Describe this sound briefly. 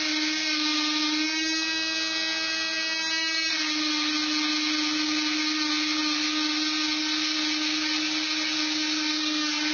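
Spindle motor of a small DIY GRBL CNC machine running with a steady high whine.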